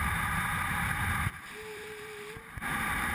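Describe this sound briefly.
Loud, steady rush of wind over a helmet-mounted camera during wingsuit flight.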